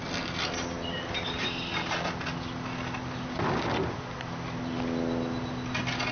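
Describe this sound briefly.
Long wooden poles knocking and scraping against a concrete patio as a toddler lifts and drags them: a few scattered sharp knocks.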